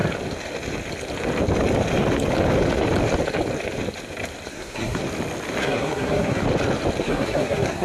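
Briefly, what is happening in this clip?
Mountain bike rolling fast down a gravel trail: faint crunch and rattle of tyres on loose gravel and the bike clattering over the bumps, with wind rushing on the microphone.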